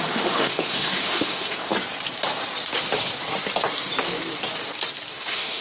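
Wood-fired brick stove being fanned with its built-in bellows: faint scattered clicks, knocks and crackles, with two soft rushes of air about half a second and two and a half seconds in.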